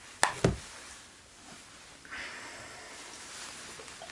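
Two quick knocks in close succession about half a second in, then a couple of seconds of rustling, as things are handled.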